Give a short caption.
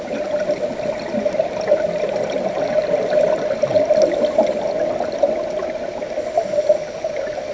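Underwater ambience heard through a camera's waterproof housing.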